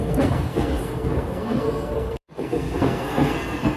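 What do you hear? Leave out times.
Ride noise inside a moving passenger train: a steady rumble of wheels on track with scattered clicks and knocks over the rail joints and a faint steady hum.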